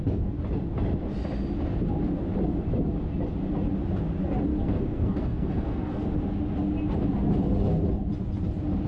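Chennai suburban electric multiple-unit train running at speed, heard from its open doorway: a steady rumble of wheels on the rails with a few faint clicks.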